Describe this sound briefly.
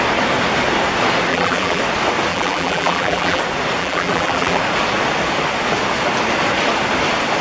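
Heavy rain falling steadily through pine trees, an even, dense hiss.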